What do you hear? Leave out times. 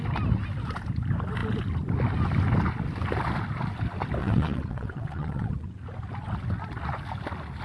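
Splashing and sloshing of shallow water as a bamboo polo fish trap is pushed down into a flooded paddy and feet wade through it, with wind rumbling on the microphone throughout.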